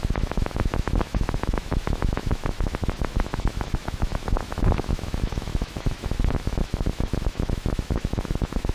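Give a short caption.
Needle EMG loudspeaker playing spontaneous muscle fiber activity, fibrillation potentials and positive sharp waves: a dense, irregular crackle of small clicks with an occasional louder pop, like rain on a tin roof. It is the sign of muscle fibers that have lost their nerve supply after severe axonal injury.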